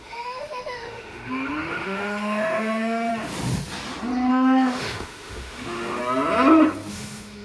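Cattle mooing: about four calls in a row, the longest lasting about two seconds near the start and the loudest near the end. The bulls and heifers are calling for their feed of crushed grain.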